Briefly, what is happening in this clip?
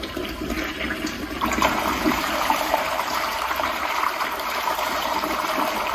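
Toilet flushing.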